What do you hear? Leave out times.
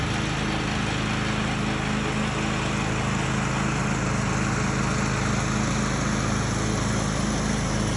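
John Deere X320 riding lawn tractor's engine running steadily while mowing, a constant low drone.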